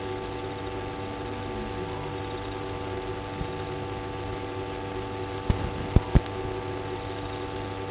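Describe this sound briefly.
Steady electrical hum with hiss in the live camera's audio feed, broken by a few short, sharp clicks.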